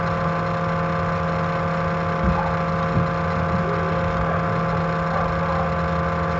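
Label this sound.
machine hum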